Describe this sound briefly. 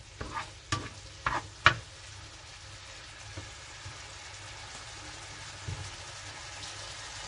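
A slotted nylon spatula stirs and scrapes curry in a nonstick frying pan.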